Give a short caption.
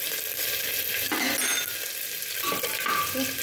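Garlic cloves and whole spices sizzling in hot oil in an aluminium pressure cooker.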